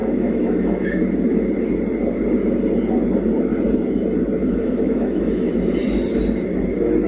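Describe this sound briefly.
Steady heavy running noise of a large mining machine, heard from its own deck as it travels.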